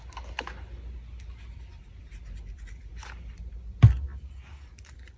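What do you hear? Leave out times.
Fringed paper strip being rolled tightly by hand, with soft rustling and crinkling of the paper and scattered small ticks.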